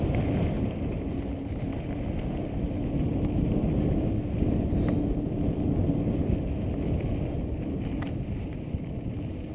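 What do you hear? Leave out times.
Wind buffeting the microphone of a helmet-mounted camera, mixed with the rumble of bicycle tyres rolling over a dirt fire road.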